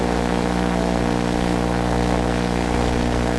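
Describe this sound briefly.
A steady, loud buzz made of several fixed-pitch tones that do not change with the drone's flying.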